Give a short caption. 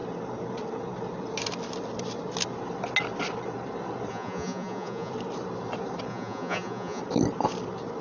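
Spoon scooping cookie dough and dropping it onto a parchment-lined metal baking tray, with scattered light clicks and taps of the spoon against the metal bowl and tray.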